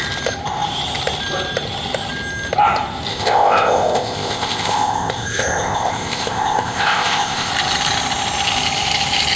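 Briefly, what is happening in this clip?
Yi Gong BC1046 9-channel toy RC bulldozer running, with a steady whine throughout.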